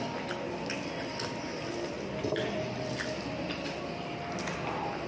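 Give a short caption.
Bare fingers mixing rice and chicken curry on a plate, with close-up chewing and lip smacks.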